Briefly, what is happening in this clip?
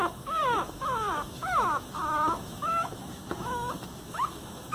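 Chihuahua puppies whimpering.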